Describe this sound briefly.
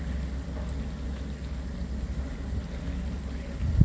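Steady low drone of the plough dredger Fastnet Sound's diesel engine as it tows its plough through the channel.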